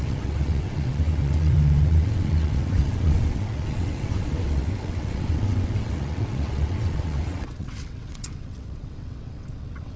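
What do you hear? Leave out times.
Low, steady rumble of a car heard from inside the cabin.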